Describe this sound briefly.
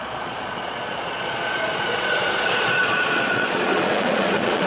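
SEPTA electric commuter train passing close by along the platform.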